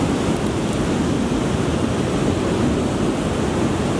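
Steady rush of ocean surf breaking on a rocky shoreline, with wind on the microphone.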